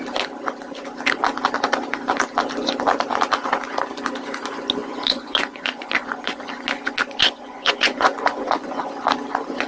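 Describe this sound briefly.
Close-miked crunching and chewing of dry clay chunks, sharp brittle crackles coming in irregular clusters of bites over a faint steady hum.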